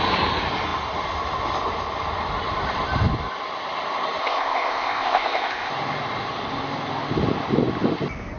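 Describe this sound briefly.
Indian Railways WAP-4 electric locomotive and its ICF passenger coaches passing at speed.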